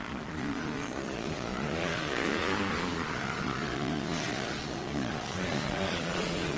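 Racing motorcycle engines revving on a dirt track, several at once, their pitch rising and falling as the riders work the throttles.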